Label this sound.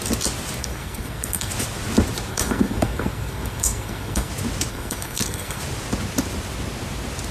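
paper handling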